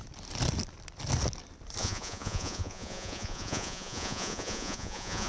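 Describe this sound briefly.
Black plastic silage sheeting crinkling and rustling as it is gripped and pulled back by hand, with several louder crackling bursts over a steady hiss.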